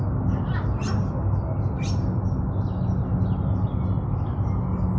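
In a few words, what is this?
macaw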